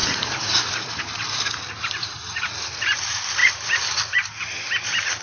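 American robin giving short, sharp alarm calls, two or three a second from about one and a half seconds in: an agitated parent robin with a snake at its nest. Rustling of brush near the start.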